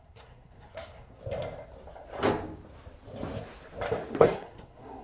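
A white powder-coated steel workbench drawer being pulled off its slides and taken out: a series of knocks and clunks, the loudest about four seconds in.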